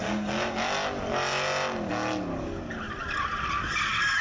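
Car doing donuts: the engine revs with its pitch rising and falling, then the tires squeal loudly from about three seconds in as the wheels spin and slide on the pavement.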